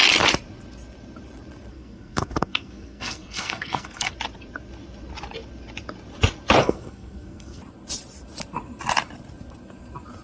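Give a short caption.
Plastic snack wrappers and cardboard packaging rustling and crinkling as a box of chocolate snacks is handled.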